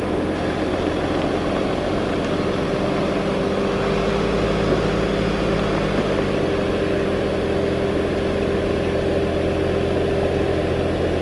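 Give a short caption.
Mercedes-Benz G-Class engine running at low revs as the SUV crawls over rough off-road ground, its note stepping in pitch a few times with the load.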